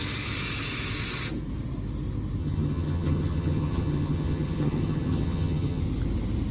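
Standing steam locomotive giving off a loud hiss that stops abruptly about one and a half seconds in, with a steady low rumble of the idling engine going on underneath.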